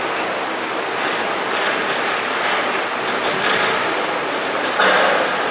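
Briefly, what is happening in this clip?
Steady hiss of room noise in a hall.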